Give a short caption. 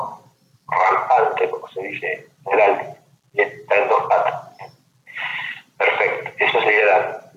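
Speech: a voice talking in short phrases with brief pauses between them.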